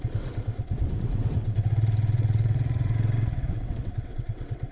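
Motorcycle engine running at low speed with an even pulsing beat. The throttle opens about two seconds in and eases off about a second and a half later, dropping back to lighter, steady pulses.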